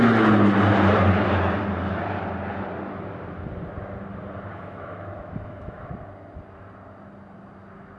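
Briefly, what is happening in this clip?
Diamond DA62's two 180-horsepower turbocharged diesel engines and propellers in a low fly-by.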